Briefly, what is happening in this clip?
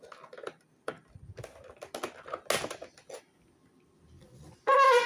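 Small scissors snipping through the plastic ties and packaging of a toy box, with irregular clicks and rustles of plastic and cardboard as it is handled.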